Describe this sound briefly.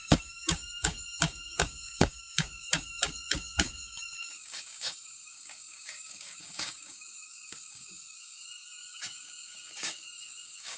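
Wooden knocking during shelter work.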